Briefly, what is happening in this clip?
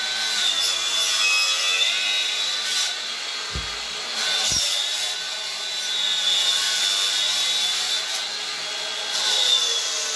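Cordless angle grinder with a chainsaw carving disc cutting into a block of ash wood: a steady motor whine that sags and recovers in pitch as the disc bites into the wood and eases off.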